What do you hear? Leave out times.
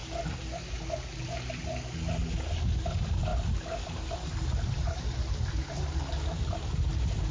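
Steady pouring and splashing of water into a backyard swimming pool from its water feature.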